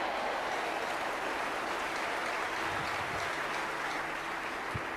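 A large congregation clapping and cheering as one mass of noise that slowly dies away, with a single dull thump near the end.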